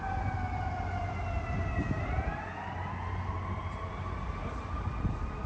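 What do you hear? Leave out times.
Emergency-vehicle siren in a slow wail.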